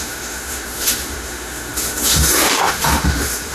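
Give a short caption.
Kitchen tap running into a stainless-steel sink, the water splashing unevenly as hands work under the stream.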